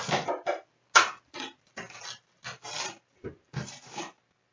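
Cardboard trading-card boxes being handled and one torn open by hand: a quick, irregular run of short scrapes and rustles of cardboard.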